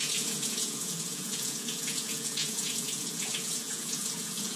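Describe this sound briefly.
Shower running: water from the showerhead spraying down onto the shower floor in a steady rush, with a few small clicks. The flow is weak, which the plumber guesses is due to a water-saving restrictor in the head.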